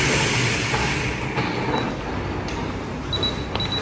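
Handheld infrared forehead thermometer beeping: a run of short, high-pitched beeps in the second half, over a soft rustle that fades in the first second or so.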